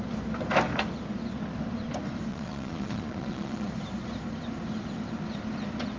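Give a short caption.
Diesel engine of a JCB 3DX backhoe loader running steadily under load as the backhoe digs. Now and then there are sharp knocks from the bucket and arm.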